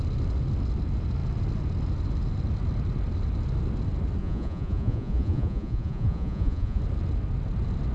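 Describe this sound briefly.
Harley-Davidson V-twin motorcycle riding at road speed, a steady engine drone mixed with road noise.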